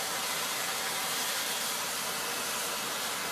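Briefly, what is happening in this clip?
Thermal steam vent in the ground hissing steadily as steam jets out, an even rushing noise that never pauses or changes.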